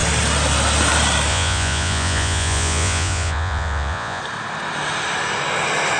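Pickup truck engine running close by, a steady low drone that cuts off suddenly about three and a half seconds in; after that a fainter, more distant engine carries on.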